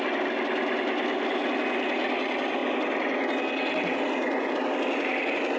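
Diesel engine sound from the model GP9 locomotive's Phoenix sound card, played through its onboard speaker as the locomotive runs along the track. It is steady and unbroken.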